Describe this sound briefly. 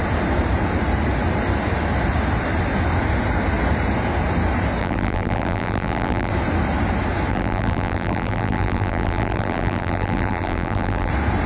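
Flash-flood debris flow of muddy water and rocks rushing down a mountain stream channel: a loud, steady, rumbling rush.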